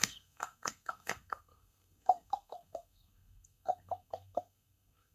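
A person clicking and snapping close to a baby. There is a quick run of about eight sharp snaps, then two runs of four short, hollow popping clicks, and a third run starts at the very end.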